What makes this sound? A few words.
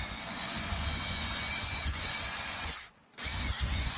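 power tool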